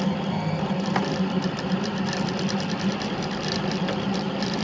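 3D printer running mid-print: its stepper motors buzz steadily as the print head moves, with rapid fine ticking from about a second in.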